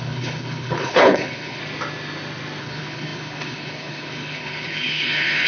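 Distorted electric guitar: a held low chord dies away, a single loud sharp knock comes about a second in, and near the end sustained high notes swell in as a handheld yellow object is pressed to the strings like a slide.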